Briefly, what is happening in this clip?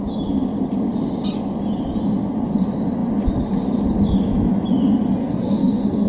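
Distant roar of a Swiss Airbus A330's jet engines cruising at about 36,000 feet: a steady low rumble that grows slowly louder. Small birds chirp over it.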